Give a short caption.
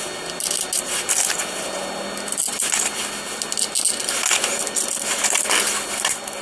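Irregular metal clicks, clinks and light knocks as the aluminium clutch-side case cover of a small ATV engine is fitted back on and its bolts are started.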